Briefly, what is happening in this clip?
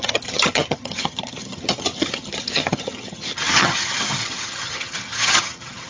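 Cardboard shipping box being torn open by hand: a run of sharp ripping and crackling as the tear strip is pulled and the flaps are pried apart.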